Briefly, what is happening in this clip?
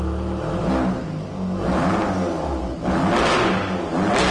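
Audi S3 8V's turbocharged 2.0-litre four-cylinder through a 3-inch (76 mm) EGO-X valved exhaust. It is first revved in short blips, each ending with a sharp crack. After a cut it pulls up through the gears on a dyno, its pitch rising in each gear.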